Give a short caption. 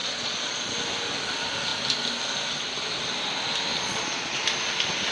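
Model train running: a steady whirring hiss from the Athearn flywheel locomotives and their streamliner cars rolling on the track, with a few light clicks scattered through it.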